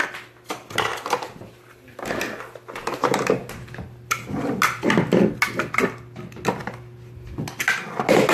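Large plastic Mega Bloks building blocks clacking and clicking against each other as they are handled and pressed together, in irregular bursts of clatter.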